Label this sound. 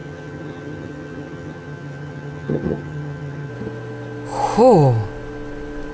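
hum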